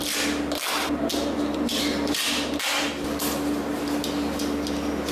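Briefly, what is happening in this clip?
Small magnetic balls clicking and clacking as rows of them are snapped together and slid into place on a tabletop.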